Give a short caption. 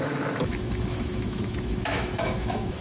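Dumpling soup simmering and bubbling in a small saucepan on an electric stovetop.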